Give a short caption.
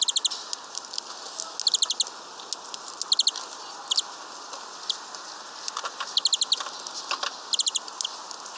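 Small birds pecking at peanuts in a wire-mesh feeder: scattered sharp taps and clicks.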